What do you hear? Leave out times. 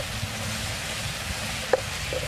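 Sliced water lily stems and minced pork sizzling in a frying pan, with a spatula clicking and scraping against the pan as they are stirred.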